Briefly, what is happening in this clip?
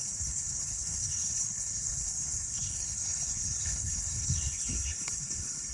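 Steady high-pitched insect chorus, with a few light taps.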